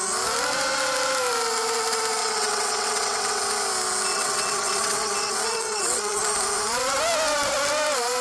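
Quadcopter's four DYS BE1806 brushless motors spinning 5045 propellers, heard from the onboard camera: a buzzing whine whose pitch wanders with the throttle, wavering about six seconds in, then dropping sharply and climbing again near the end.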